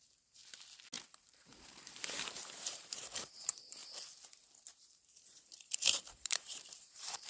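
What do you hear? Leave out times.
Hands and a knife scraping and digging through gravelly soil and dry leaf litter to pick wild mushrooms: irregular rustling, crunching and scraping, with several short sharp scrapes.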